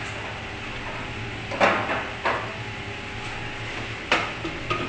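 Metal clunks as the electric facing tool of a hydraulic HDPE butt fusion machine is handled and set down into the machine frame: four sharp knocks, the loudest near the end, over a steady low hum.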